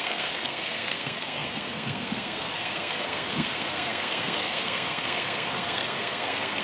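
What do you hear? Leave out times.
Steady outdoor ambient noise, an even hiss.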